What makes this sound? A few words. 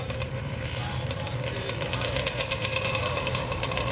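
ATV engine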